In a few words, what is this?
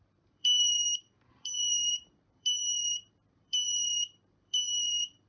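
buzzer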